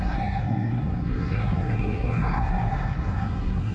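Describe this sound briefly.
On-ride sound of a Zierer family boomerang coaster: a steady loud rumble with wind on the microphone. Over it run drawn-out high wavering tones that rise and fall like a siren.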